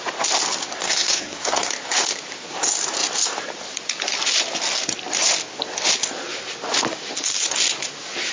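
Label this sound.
clinks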